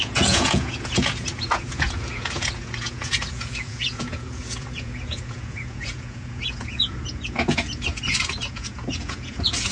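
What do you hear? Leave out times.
Young chicks pecking at feed in a shallow dish, a rapid scatter of small taps, with occasional short high peeps. A steady low hum runs underneath.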